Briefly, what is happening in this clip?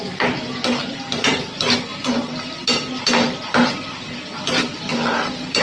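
Galunggong (round scad) frying in oil in a pan.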